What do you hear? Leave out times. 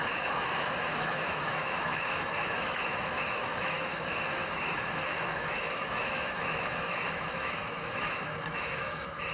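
Garden-scale model train running along its track.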